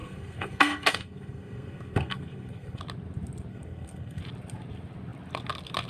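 A few sharp metallic clinks and knocks from handling gear, loudest and doubled about half a second in, one more about one and a half seconds in and a quick cluster near the end, over a steady low background rumble.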